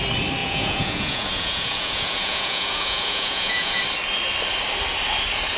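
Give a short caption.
XK X300 quadcopter's motors and propellers whining steadily as it hovers in position hold, fighting the wind.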